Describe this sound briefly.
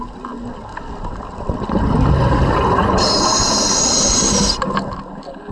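Scuba diver breathing through a regulator underwater.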